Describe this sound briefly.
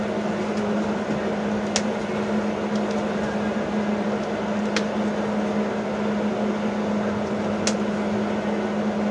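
Welding machine running, a steady hum with a few faint ticks.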